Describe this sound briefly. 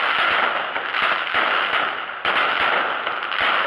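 Aerial fireworks launching and bursting in rapid succession: a dense run of bangs and crackling.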